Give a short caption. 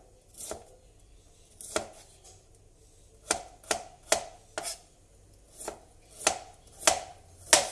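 Knife chopping pumpkin on a cutting board.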